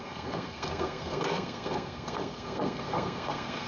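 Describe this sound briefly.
Scattered small clicks and taps, about a dozen at irregular intervals, as whole cloves are dropped from a spice jar into a steel saucepan of cranberries in hot sugar water, over a faint steady hiss.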